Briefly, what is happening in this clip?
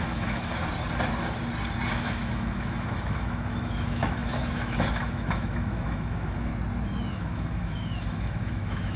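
Kobelco excavator's diesel engine running steadily while it demolishes a building, with scattered clanks and crashes of debris being broken and dropped.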